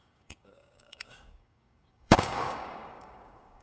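A few small clicks and rustles, then a single loud gunshot about two seconds in, its echo dying away over a second or so.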